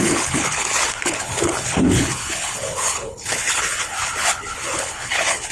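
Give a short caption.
Clear plastic bag crinkling and a soft white wrapping sheet rustling as a riflescope is unwrapped by hand.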